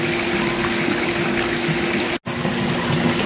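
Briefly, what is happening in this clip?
Pool water feature splashing and trickling into the pool, with a steady low hum underneath.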